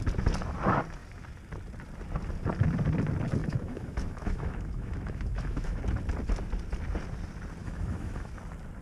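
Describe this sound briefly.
A mountain bike being ridden down a dirt forest singletrack: the tyres rumble over dirt and roots and the bike rattles and knocks over bumps, with heavy wind buffeting the camera microphone.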